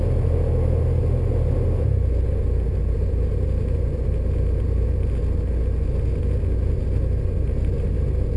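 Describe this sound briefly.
Piston engine of a Robin light aircraft at low taxi power, heard inside the cabin as a steady low drone.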